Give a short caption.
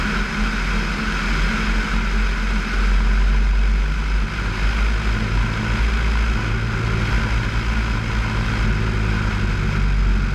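Single-engine, high-wing light aircraft landing on a grass runway: the engine and propeller run steadily under heavy wind noise on the outside of the plane.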